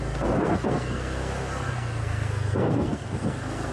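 Motorcycle engine running steadily at low speed while riding slowly. There are two short bursts of noise, about half a second in and again near three seconds.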